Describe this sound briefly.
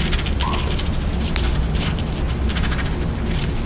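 Newspaper rustling and crinkling under kittens moving and playing on it, with three brief high kitten mews, over a low steady hum.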